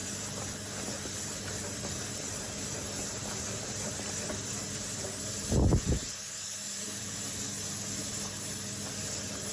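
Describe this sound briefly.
Spoon stirring and beating thick coxinha dough in a steel pot.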